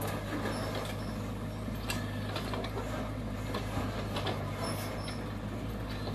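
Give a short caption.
Mini excavator and dump truck at work: steady diesel engine drone with a few sharp metallic clanks as the bucket drops rubble into the steel truck bed.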